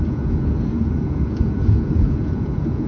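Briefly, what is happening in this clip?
Cabin noise of a Boeing 737 airliner taxiing: a steady low rumble of the engines at idle and the airframe rolling over the taxiway.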